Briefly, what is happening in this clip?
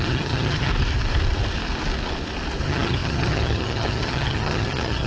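Wind buffeting the microphone of a camera on a moving bicycle: a steady rumble that stays loud throughout.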